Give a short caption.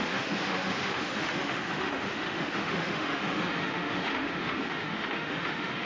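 GWR 2-8-0 tank locomotive 5224 passing close by.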